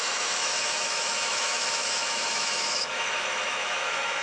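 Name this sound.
metal lathe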